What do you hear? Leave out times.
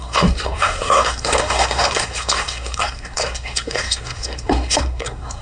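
Tortilla chips being crunched and chewed close to the microphone: a rapid, irregular run of crisp crunches.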